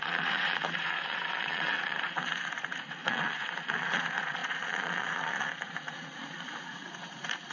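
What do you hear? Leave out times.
A truck driving across the ice 400 to 500 yards away, heard underwater beneath the ice as a steady noise.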